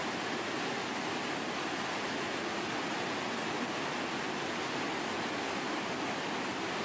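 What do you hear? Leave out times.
Waterfall on a mountain river, heard close up: white water pouring through a rocky chute in a steady, loud rush with no let-up.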